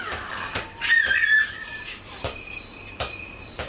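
A toddler's short, high-pitched squeal about a second in, with a few scattered soft thumps of a play ball bouncing and being handled on a tiled floor.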